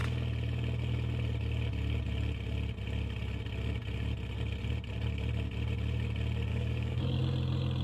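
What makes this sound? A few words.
car engine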